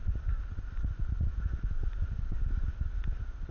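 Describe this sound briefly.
Footsteps and handling noise from walking with the camera along a dirt trail: irregular low thumps and rumble, with a steady faint high hum underneath.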